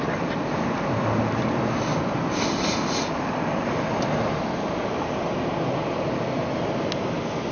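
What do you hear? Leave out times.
Steady rushing of strong wind around a car, heard from inside the cabin during a snowstorm.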